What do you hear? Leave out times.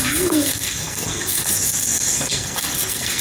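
A large kitchen knife scoring whole tilapia in a ceramic bowl: scattered sharp clicks and scrapes as the blade cuts the scales and knocks the bowl.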